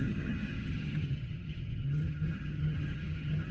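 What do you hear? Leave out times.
Snowmobile engine running under way, revving up and easing off again and again, with steady cruising stretches between.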